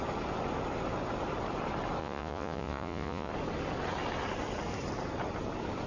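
Steady rush of wind and road noise from a moving motorcycle, with wind buffeting the microphone.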